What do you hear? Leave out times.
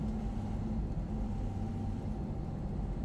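Semi-truck heard from inside the cab while driving: a steady drone of engine and road noise, its engine hum growing stronger and easing off at times.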